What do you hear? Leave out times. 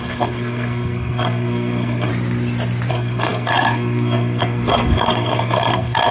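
A dog eating chicken soup from a bowl.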